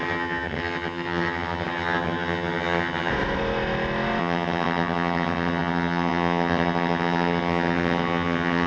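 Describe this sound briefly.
Sport motorcycle's engine at racing pace, heard from the rider's seat.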